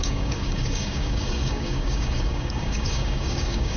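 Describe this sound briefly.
Metal knitting needles clicking together and yarn rubbing as garter stitches are worked: quick, faint, irregular ticks.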